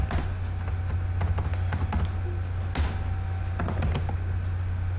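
Computer keyboard keys being pressed at an irregular pace, a dozen or so separate clicks with one sharper keystroke about three seconds in, over a steady low hum.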